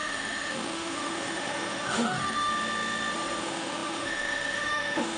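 Stepper motors of a homemade 3D printer whining in steady tones that switch pitch every second or so as the print head moves through a print. A brief sweep about one and a half seconds in and a short click near the end.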